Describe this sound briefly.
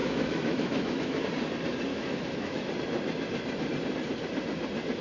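Empty open-top hopper cars of a freight train rolling past, a steady rumble with the wheels clattering over the rail joints.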